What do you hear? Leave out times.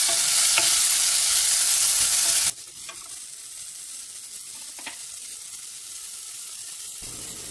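Diced onions and peppers sizzling in hot oil in a saucepan, stirred with a wooden spoon.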